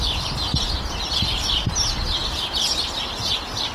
Swaythling, Southampton, UK - 029 Starlings
29 January 2017